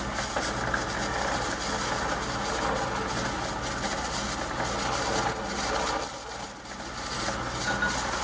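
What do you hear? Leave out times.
Drill press running and boring into wood.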